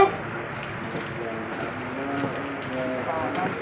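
A man shouts one short, loud drill command just after the start. Fainter voices follow over steady background noise.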